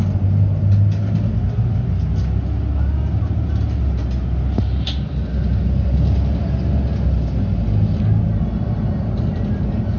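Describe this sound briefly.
Bus engine running and road noise heard from inside a moving bus cabin, the low engine hum shifting in pitch as the bus drives, with a few light clicks or rattles.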